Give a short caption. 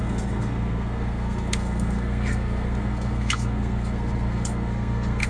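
Steady low hum in a car cabin, with scattered small clicks and chewing as a spoon scoops chili from a paper cup and he eats.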